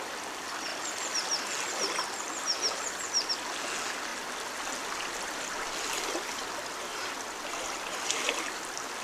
Vyzuonos, Lithuania, fallen tree in a flooded river
flooded river. some fallen tree playing with a strong stream